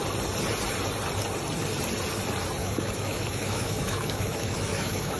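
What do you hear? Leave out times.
Thick red sauce bubbling and sizzling in a wok, stirred now and then with a wooden spatula.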